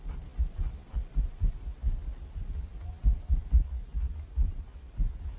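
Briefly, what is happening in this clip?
Pen writing on a paper journal page, close-miked: a quick, irregular run of soft low taps from the pen strokes, with a few faint scratches of the nib on paper.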